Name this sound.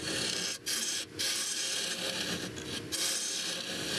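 wood lathe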